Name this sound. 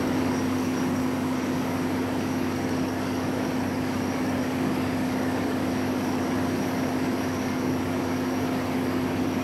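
diesel engine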